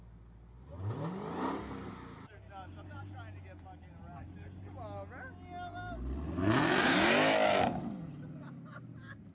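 Dodge Challenger Hemi V8 revved in short blips: one rev about half a second in that cuts off abruptly, then a louder rev around six and a half seconds in, each rising and falling in pitch. The engine idles with a low hum between the revs.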